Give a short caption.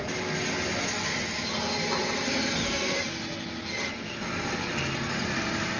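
Butcher's band saw running, its blade cutting through raw beef leg bones, a steady sawing sound.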